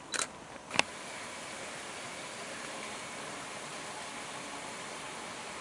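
A few sharp clicks in the first second, the loudest about a second in, followed by a steady, even hiss of outdoor background noise.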